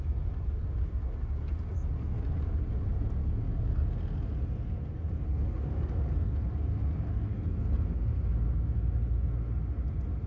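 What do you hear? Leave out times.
Steady low rumble heard inside a moving car's cabin: road and engine noise of the car driving slowly along a town street.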